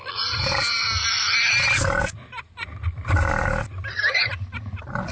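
Mountain bike riding a downhill trail at speed: wind blasting the microphone in uneven gusts, mixed with the clatter of the bike over rough ground.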